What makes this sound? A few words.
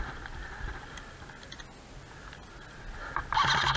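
airsoft gun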